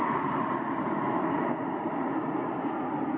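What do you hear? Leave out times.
Airbus A350 jet airliner on its takeoff roll, its Rolls-Royce Trent XWB engines at takeoff thrust giving a loud, steady rushing noise.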